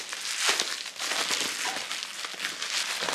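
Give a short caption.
Honeycomb kraft packing paper crinkling and rustling continuously as it is handled and pulled off a wrapped item.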